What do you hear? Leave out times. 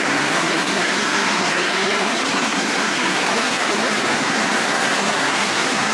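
Rubber-tyred Montreal Metro train pulling out of the station: steady running noise with a faint motor tone.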